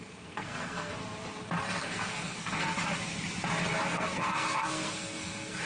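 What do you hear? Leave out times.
A long metal ladle stirring chicken korma in a large metal deg, the gravy sizzling and sloshing, with scrapes and knocks of the ladle against the pot.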